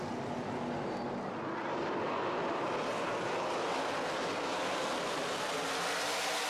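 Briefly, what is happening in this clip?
A pack of NASCAR Craftsman Truck Series race trucks running at speed, many V8 engines overlapping.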